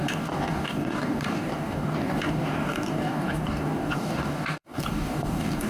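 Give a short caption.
Close-miked eating: biting and chewing of gravy-dipped fried chicken leg pieces, wet mouth sounds with frequent short clicks and smacks. It is broken by three brief dropouts to silence.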